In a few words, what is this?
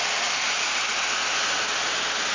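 track tamper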